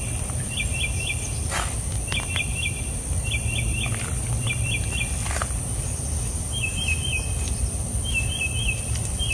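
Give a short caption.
Outdoor garden ambience: birds chirping in short repeated calls over a steady high-pitched insect drone.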